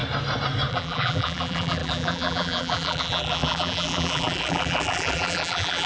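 Sound-decoder steam chuffing from an HO-scale model steam locomotive: a steady, even rhythm of chuffs over a low running hum, growing louder near the end.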